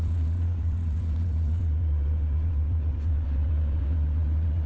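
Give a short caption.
Alexander Dennis Enviro200 MMC diesel bus heard from inside the passenger saloon: a steady, loud low engine drone with occasional faint rattles and clicks.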